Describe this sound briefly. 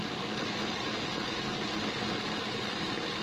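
KitchenAid Artisan stand mixer running steadily at high speed, its wire whisk beating buttercream in a stainless steel bowl.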